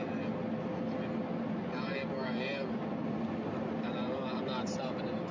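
Car cabin noise while driving: a steady engine drone with an even low hum, under road and tyre noise.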